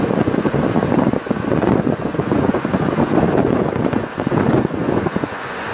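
Wind buffeting the microphone in uneven gusts while moving down a paved road.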